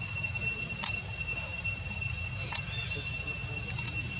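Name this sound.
insects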